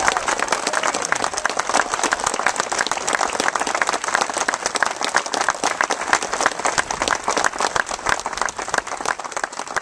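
Audience applauding: many hands clapping steadily, easing slightly and then cutting off abruptly near the end.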